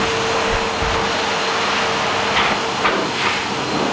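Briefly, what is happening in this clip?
High-velocity dog dryer blowing a steady blast of air through its hose nozzle into a Bernese mountain dog's thick coat, with a constant motor hum under the rush of air.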